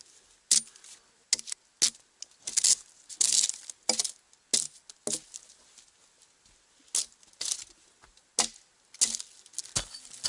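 Axe blows on a log, stripping and shaving off bark: a string of sharp chops and short tearing scrapes, about one or two a second, with a pause of about two seconds midway.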